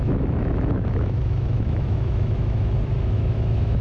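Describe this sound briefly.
1994 Kawasaki Vulcan 500's parallel-twin engine running while riding.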